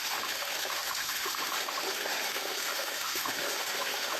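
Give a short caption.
A small trickle of water running steadily over moss and rock in a forest, an even splashing hiss.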